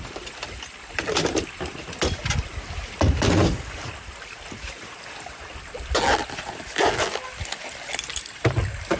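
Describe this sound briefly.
Irregular knocks and clicks of objects being handled.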